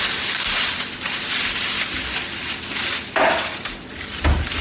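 Handling noises while tilapia fillets are unwrapped from butcher paper and a plastic bag: a sharp knock about three and a half seconds in, a dull thump a second later, and a brief rustle near the end, over a faint hiss.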